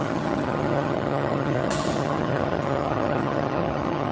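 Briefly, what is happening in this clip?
Industrial belt conveyor running: a steady mechanical rumble with a faint steady hum through it.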